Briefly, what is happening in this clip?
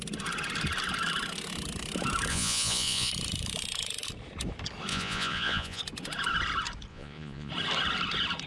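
Wind buffeting the microphone and small waves slapping against a plastic fishing kayak's hull.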